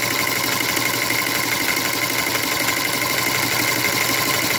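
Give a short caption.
Singer Featherweight sewing machine with a Singer buttonholer attachment running at a steady speed, stitching a buttonhole with a rapid, even clatter of needle strokes.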